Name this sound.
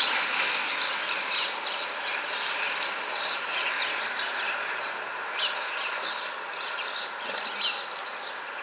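bird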